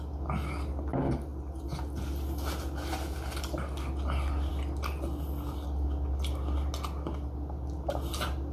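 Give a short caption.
Close-up chewing and biting of a Subway turkey wrap, with many small mouth clicks.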